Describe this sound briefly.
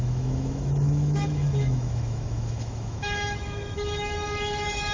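A car horn honking over a steady low traffic rumble.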